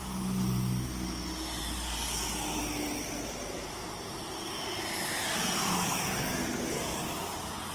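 Road traffic passing close by on a paved road: a small car goes by about a second in, then pickups and an SUV approach and pass, with a second swell of engine and tyre noise around six seconds.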